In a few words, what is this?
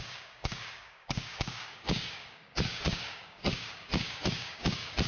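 gunshot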